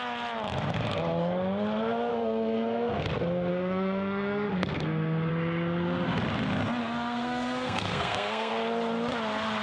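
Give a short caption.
Mitsubishi Lancer Evolution rally car's turbocharged four-cylinder engine being revved hard and backed off over and over as the four-wheel-drive car drifts, its note climbing and falling repeatedly.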